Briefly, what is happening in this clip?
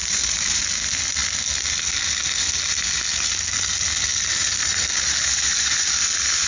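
Meat sizzling faintly in a frying pan over a small wood-fired camp stove.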